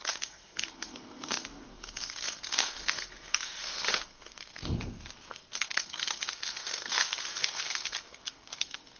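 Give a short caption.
Crinkling and rustling handling noise as a sports bag is unpacked and handled, with many irregular small clicks.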